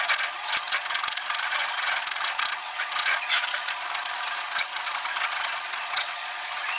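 Beaten eggs crackling and sizzling in hot oil in a nonstick karahi, stirred with a spatula as they set into scrambled curds: a steady, fast crackle.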